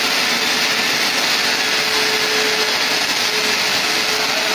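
Automatic circumferential-seam welder laying both end seams of a steel tank at once, its two welding arcs giving a steady hiss and crackle as the tank turns. A faint humming tone comes and goes under it.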